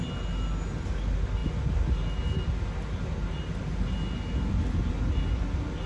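Running sound inside a Sunwin SWB6127EV electric bus on the move: a steady low rumble from the road and body, with short high beeps recurring about once a second.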